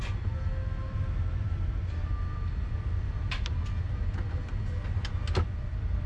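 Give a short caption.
Steady low hum inside a Boeing 787-9 airliner cabin standing before take-off, with scattered sharp clicks and knocks.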